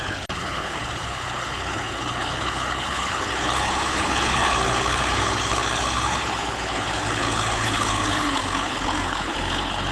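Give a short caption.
Kubota tractor's diesel engine running steadily under load as it pushes soil with a front dozer blade.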